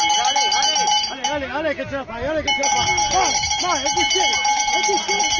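A handheld cowbell shaken fast and steadily, pausing for about a second just after a second in, then clanging again.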